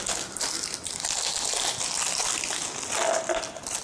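Small clear plastic zip-lock bag crinkling in the hands in uneven bursts as it is handled and opened.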